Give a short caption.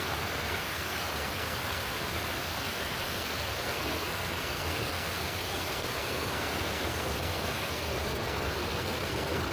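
Firecracker strings going off.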